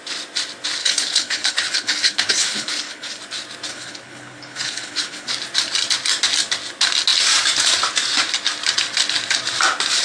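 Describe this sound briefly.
Fingers pressing buttered Oreo cookie crumbs into a foil-lined pan: a dense, uneven run of small crackles and rustles from the crumbs and foil.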